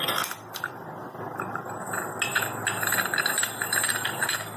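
Brass chakli press being closed, its threaded top screwed on: metal-on-metal scraping and a run of small clicks, a few early on and many in quick succession in the second half.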